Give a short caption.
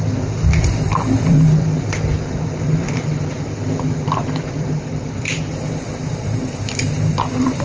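Fresh snow peas being trimmed by hand.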